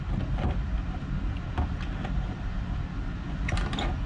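A few scattered clicks and taps of a metal hand tool against a 3D-printed plastic case while the retaining ring of a pushbutton switch is tightened, the sharpest click at the very start and two close together near the end.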